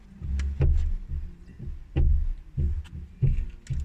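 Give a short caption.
A person biting into and chewing a burger close to the microphone.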